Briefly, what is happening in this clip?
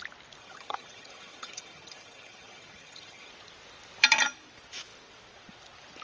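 A shallow stream runs with a steady hiss. Over it come scattered knocks and scrapes of a machete blade against a metal pot.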